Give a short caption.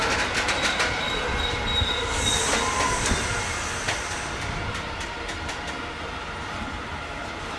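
Freight train of open box wagons rolling slowly through a curve, its wheels squealing against the rails with several high, shifting tones.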